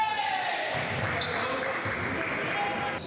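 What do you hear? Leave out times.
Basketball being dribbled and bouncing on a hardwood gym floor, with players' indistinct shouts echoing in a large gymnasium.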